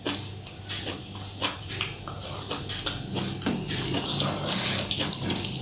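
Eating sounds made by hand: wet mouth clicks and chewing, with fingers squishing and mixing rice on a metal plate, a string of short irregular clicks. A few soft breathy puffs come near the middle and near the end, over a steady low hum.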